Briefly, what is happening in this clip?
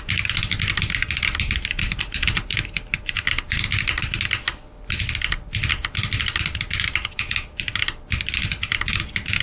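Fast, continuous typing on a Lily58 Pro split mechanical keyboard fitted with Tribosys 3204-lubed Holy Panda tactile switches, an acrylic plate and case, and ABS DSA keycaps: a dense stream of key clacks, broken by a few short pauses.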